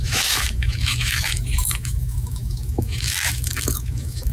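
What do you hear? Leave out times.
Candy cane Pop Rocks being eaten: several short crunching, crackling bursts, spaced apart.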